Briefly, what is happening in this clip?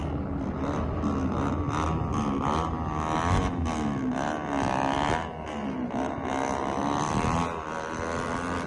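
KTM RC motorcycle running through a loud M4 aftermarket exhaust, revved up and down again and again while riding.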